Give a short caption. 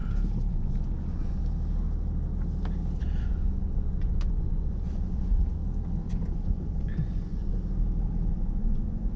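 Jaguar XF's 3.0-litre twin-turbo diesel V6, heard from inside the cabin as the car pulls away gently after a short warm-up and drives slowly on a narrow lane: a steady low rumble of engine and road noise.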